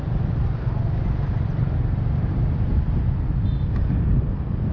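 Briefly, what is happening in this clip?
Steady rumble of street traffic and wind, heard from a moving motorbike.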